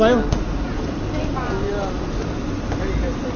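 A voice speaks in the first half-second. After that come faint background voices over a low, steady rumble.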